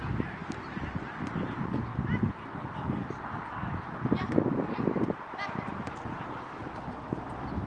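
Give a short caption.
Outdoor sports-field ambience: distant voices calling across the field, with a few sharp thuds of soccer balls being kicked over a steady background hiss.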